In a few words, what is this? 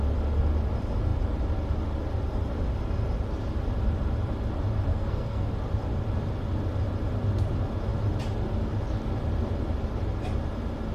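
bus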